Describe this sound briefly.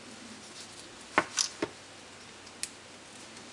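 Hobby knife blade cutting through the small tabs that hold laser-cut fire escape parts in their sheet, making a scatter of short, sharp clicks, some in quick clusters of two or three.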